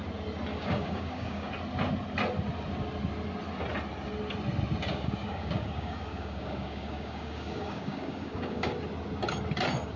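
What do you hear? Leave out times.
Diesel crawler excavator running steadily while loading a dump truck, with scattered clanks and thuds as the bucket swings and drops soil and stones into the truck's steel bed.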